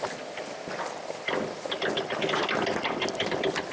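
Chalk on a blackboard: faint quick taps and clicks of writing, sparse at first and becoming a rapid busy run from about a second in.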